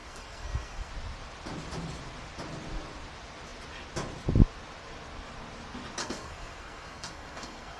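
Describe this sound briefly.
Scattered sharp clicks and short low thumps of hands and parts being handled inside a clothes dryer cabinet, over a steady hiss.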